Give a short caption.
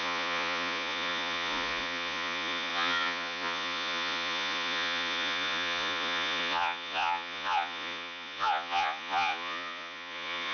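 Vacuum cleaner running steadily with a constant whine while a dog barks at its hose nozzle in quick bursts of two or three loud barks, repeated about half a dozen times.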